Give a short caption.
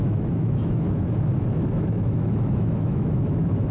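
Steady low cabin noise inside a Boeing 777-300ER at cruise.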